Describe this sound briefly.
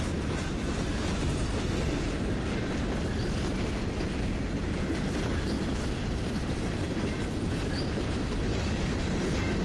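Diesel-hauled freight train passing close by, its wheels clattering over the rail joints.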